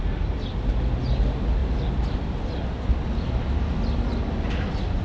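Street ambience: a steady low rumble of traffic, with vehicles passing close on a wet road, and many short, falling bird chirps throughout.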